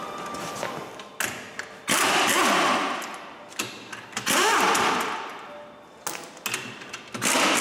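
Impact wrench spinning off a van's front wheel nuts, in three bursts of about a second each, with a few light clinks between them. The nuts were stiff with rust and had first been broken loose with a breaker bar.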